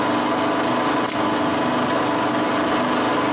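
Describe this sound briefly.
Drill press running steadily as it drills the corner holes through a plastic cover plate.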